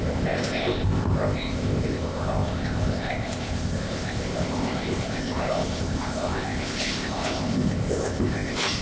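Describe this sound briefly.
Indistinct voices over a steady low rumble, with a few faint clicks.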